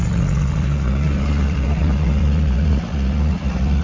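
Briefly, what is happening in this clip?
Air-cooled VW flat-four 1,848 cc stroker engine with Weber carburetors and Cherry Bomb exhaust, running under way as the sand rail drives along a road.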